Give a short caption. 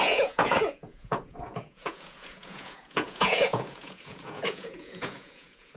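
A person coughing repeatedly in short, sharp fits.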